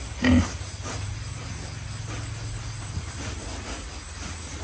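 A pig grunts once, short and loud, about half a second in, over a low steady hum.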